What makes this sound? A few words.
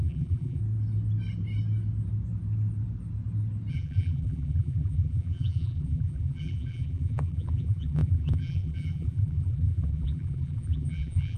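chick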